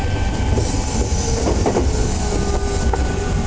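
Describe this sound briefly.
Odakyu 8000 series electric train car (DeHa 8111, with a Mitsubishi SiC-VVVF inverter) running: a steady low rumble of wheels on rail, with thin whining tones that drift slowly in pitch.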